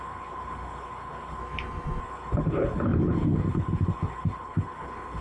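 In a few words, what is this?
hum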